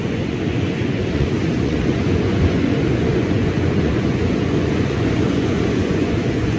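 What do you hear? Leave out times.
Small waves breaking and washing up a sandy beach.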